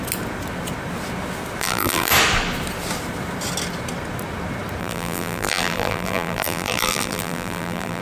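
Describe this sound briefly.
Fine dissecting scissors snipping away the carapace of a narrow-clawed crayfish, with metal instruments clicking: scattered sharp snips.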